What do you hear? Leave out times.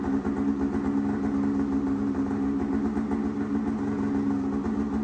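Polaris Assault Boost snowmobile's turbocharged two-stroke engine idling steadily just after starting. This is its first run after new Vforce reed petals and a billet intake manifold were fitted.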